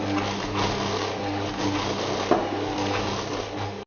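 Electric stand mixer running steadily, its motor giving a low hum while the hook works flour and water into a stiff dough in the stainless steel bowl. A few knocks come from the dough hitting the bowl.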